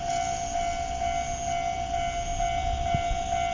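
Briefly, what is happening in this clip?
Japanese railway level-crossing alarm ringing steadily at the active crossing, over a low rumble.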